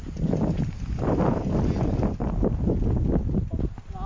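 Wind rumbling loudly on an action camera's microphone, mixed with irregular crunching steps on a dirt and gravel trail while a mountain bike is pushed uphill.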